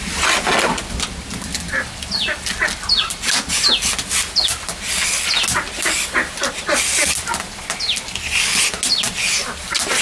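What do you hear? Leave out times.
Chickens clucking and peeping, with many short high chirps scattered through. Sharp clicks and scrapes run alongside them throughout.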